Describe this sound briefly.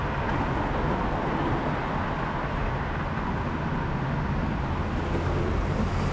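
A vehicle running steadily: a continuous low engine rumble under a broad hiss of motion and air.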